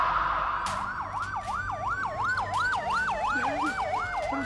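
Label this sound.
ambulance siren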